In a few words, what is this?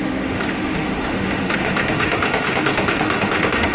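sewing machine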